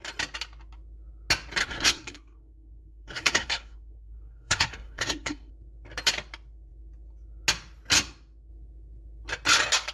Sound effects > Objects / House appliances
CERMHndl-Samsung Galaxy Smartphone, CU Stack of Plates, Pick Up, Put Down Nicholas Judy TDC
A stack of plates picking up and putting down.
ceramic, foley, Phone-recording, pick-up, plates, put-down, stack